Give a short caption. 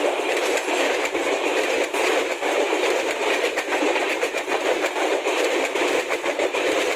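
LHB passenger coaches of an express train rolling past close by.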